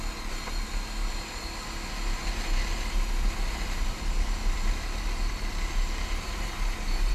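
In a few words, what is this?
ATV engine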